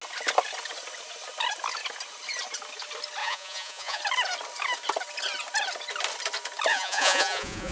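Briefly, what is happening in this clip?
Dense, rapid high-pitched squeaks and chirps with no low end, like voices and work noise sped up in time-lapse footage.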